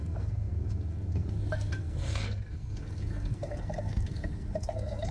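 Water from a watermaker's outlet hose running into a drinking glass and filling it, over a steady low machine hum.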